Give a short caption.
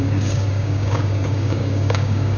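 Steady low mechanical hum.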